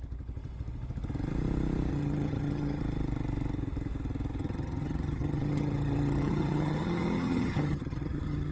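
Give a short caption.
Hawk-X 250 air-cooled single-cylinder motorcycle engine, a new engine still being broken in, running at low revs while riding.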